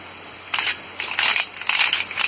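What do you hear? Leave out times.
Plastic layers of an X-Man Volt Square-1 puzzle being turned and sliced by hand while it is scrambled, in irregular runs of quick clicks and rattles with short pauses between.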